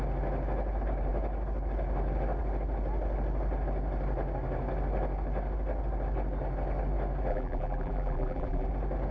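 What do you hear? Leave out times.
Rally car engine idling steadily, heard from inside the caged cabin while the car stands still.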